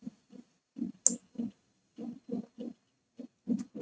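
Soft, irregular tapping of computer keyboard keys, about three taps a second, with one sharper click about a second in.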